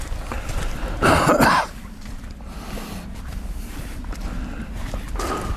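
Footsteps through brush and leaf litter over a steady low rumble, with a short cough-like vocal burst a little over a second in and a rustling burst near the end.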